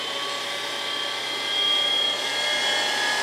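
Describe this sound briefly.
Electric meat grinder running, its motor whining steadily as it forces beef through a coarse grinding plate.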